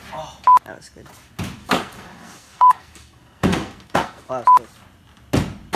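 A few sharp thuds as a thrown bottle hits the floor, with short high beeps about every two seconds.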